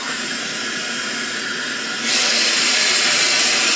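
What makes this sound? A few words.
hair dryer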